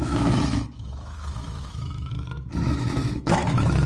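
Lion roaring: a loud, rough roar at the start, a quieter growling stretch, then two more roars near the end.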